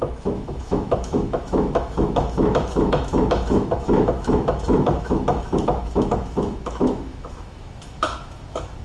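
Rapid, repeated metallic clicking and scraping, about four strokes a second, as a spin-on hydraulic filter is worked by hand onto its mount on a New Holland L230 skid steer. The filter is not spinning on smoothly. One sharp click comes near the end.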